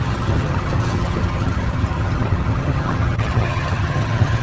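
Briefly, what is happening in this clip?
Heavy earthmoving machine's diesel engine running steadily under load, its pitch slowly rising and falling, with a couple of sharp knocks.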